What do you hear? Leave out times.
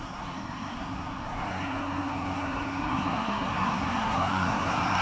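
Road vehicle noise.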